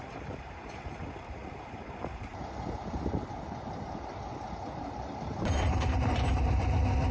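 Street traffic and a tow truck's engine at moderate level, then, about five and a half seconds in, a flatbed tow truck's engine running loud and steady up close, a constant droning hum.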